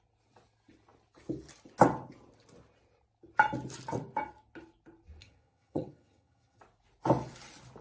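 Wooden spoons knocking and scraping against ceramic mixing bowls while batter is stirred, giving a handful of separate sharp clinks and knocks, a few of them ringing briefly.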